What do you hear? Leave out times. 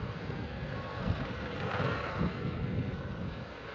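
Electric motor of a Haiboxing 903 1:12-scale RC monster truck whining, its pitch rising and falling as the throttle is worked. A few louder bursts stand out.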